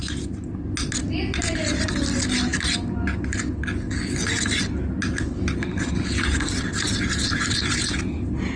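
Metal spoon stirring thick, sticky slime in a steel tumbler, scraping and clicking against the sides in quick, irregular strokes as the glue-and-paint mixture sets into slime.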